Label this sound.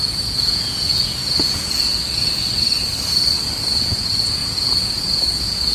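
insects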